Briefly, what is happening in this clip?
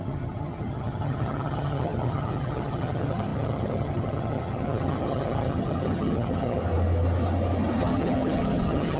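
Diesel engine of an InterCity 125 (Class 43) power car pulling away and passing close by.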